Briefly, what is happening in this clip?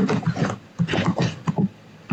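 Computer keyboard typing: quick runs of keystrokes in several short bursts with brief pauses between them.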